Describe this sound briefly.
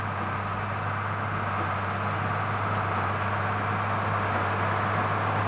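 Ford 8830 tractor's six-cylinder diesel engine working under load, pulling a New Holland BB940 big square baler as it bales hay. The steady engine hum and machinery noise grow steadily louder as the rig approaches and passes close by.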